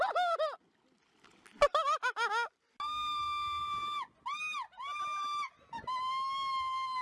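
A woman screaming: a few short, high squeals, then about two and a half seconds in, four long, high-pitched screams, each held for about a second.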